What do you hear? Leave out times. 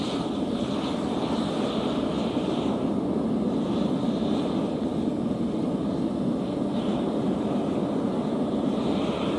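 Furnace burner running with a steady rushing roar as lava rock melts in the crucible.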